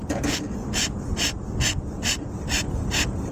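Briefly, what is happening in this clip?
Bee smoker's bellows pumped in a quick, even rhythm.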